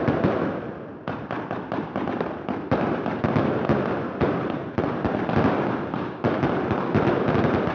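Fireworks going off in a continuous crackle with many sharp pops. It dips briefly a few times and builds again.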